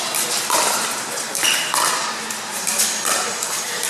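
Pickleball paddles striking the hollow plastic ball in a doubles rally: a series of sharp pops, about five of them roughly a second apart.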